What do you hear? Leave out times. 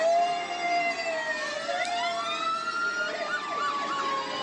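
Several fire apparatus sirens sounding at once, their wails overlapping as rising and falling glides with long, slowly falling tones underneath.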